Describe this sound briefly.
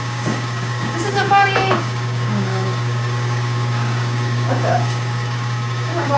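A steady low droning hum with faint higher tones above it, running without a break. Short breathy vocal sounds come over it now and then.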